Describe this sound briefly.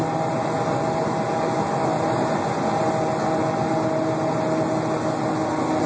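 Semi truck cruising, heard inside the cab: a steady diesel engine hum with several held tones over an even rush of tyre and road noise.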